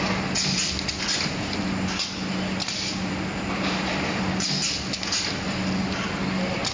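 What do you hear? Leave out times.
Rigid box assembling machine running: a steady low hum with a thin high whine, broken by short hisses of compressed air from its pneumatic cylinders several times.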